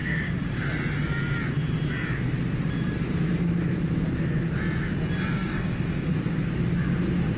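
Crows cawing, a few short harsh calls at a time in scattered bunches, over a steady low background rumble.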